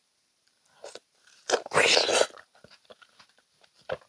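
A close-miked bite into a fresh strawberry dipped in yogurt: one loud crunching bite about two seconds in, followed by faint chewing clicks.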